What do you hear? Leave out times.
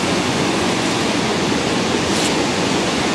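Wind rushing steadily across the microphone on a blustery reservoir bank, a constant even noise.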